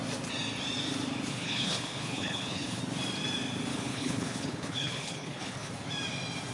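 Forest ambience: birds in the surrounding trees giving repeated short, high-pitched calls, each about half a second long, over a faint steady low hum.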